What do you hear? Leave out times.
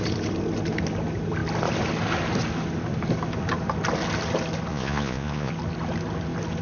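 Scattered small knocks and splashes as a sea-kayak trimaran is handled at the water's edge, over a steady low drone.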